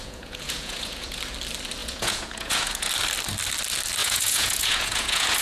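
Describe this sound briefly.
Parchment paper crinkling and rustling as it is handled and pressed over a sesame-brittle mixture being flattened into a sheet. The rustling comes in two long stretches with a quieter lull between.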